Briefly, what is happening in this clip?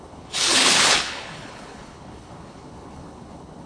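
Firework rockets.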